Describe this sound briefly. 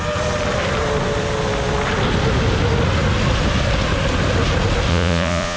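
FPV quadcopter's brushless motors whining, the pitch wavering with throttle over a rushing noise.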